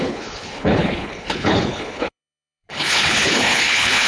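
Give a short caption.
Sharp metallic clinks and knocks of work on a construction site.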